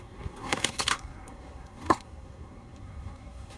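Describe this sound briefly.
Paper and cardstock being handled as a handmade gift box is opened.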